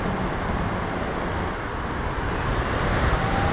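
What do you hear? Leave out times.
Rushing wind noise from airflow over the onboard microphone of a Max 1500 motor glider in flight.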